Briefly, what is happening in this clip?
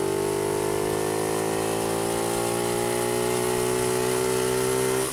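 50cc Panterra dirt bike engine running under acceleration.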